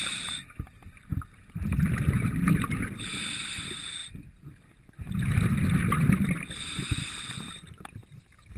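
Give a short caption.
Commercial diver breathing underwater through surface-supplied diving gear's demand regulator.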